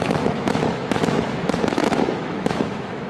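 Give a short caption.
Aerial fireworks display: a couple of sharp shell bursts.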